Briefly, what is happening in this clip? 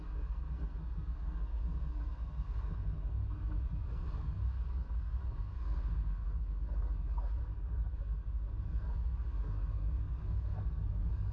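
Steady wind buffeting the microphone on a sailboat underway, over water rushing and splashing along the hull.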